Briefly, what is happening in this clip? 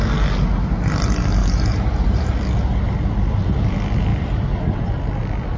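Large diesel coaches running and manoeuvring, a steady heavy engine rumble.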